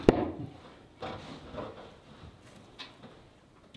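A hen making soft clucking sounds in a straw-lined nest box, with a few sharp clicks, the two loudest right at the start.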